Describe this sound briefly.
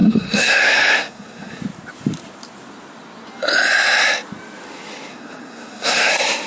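A person breathing close to the microphone.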